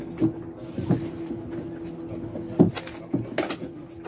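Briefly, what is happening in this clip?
Irregular knocks and taps on a small boat as a fishing net is hauled in by hand over the side, about eight in all.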